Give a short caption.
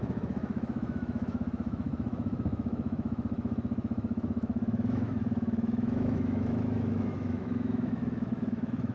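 ATV engine running steadily while the machine is ridden.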